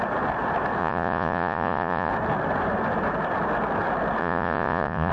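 Large audience applauding steadily, a dense even clatter of many hands, sounding dull and muffled, with a brief dip near the end.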